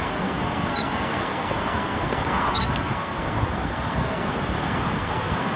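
Low, steady rumble of the approaching BR Class 121 'Bubble Car' diesel railcar, with wind noise on the microphone. Short high camera beeps about half a second in and again around the middle, with a sharp shutter-like click.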